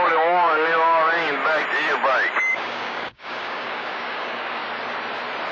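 A distorted, warbling voice comes through a CB radio receiver picking up channel 28 skip, and ends with a short steady beep. After a brief dropout the signal is gone, leaving steady radio static hiss with a faint hum.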